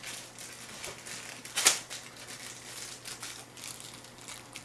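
Crinkling and rustling of plastic instant-noodle packaging being handled, with one sharper crackle about two seconds in.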